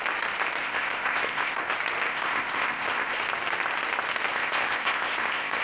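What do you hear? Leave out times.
A large audience applauding, many hands clapping in a dense, steady stream throughout.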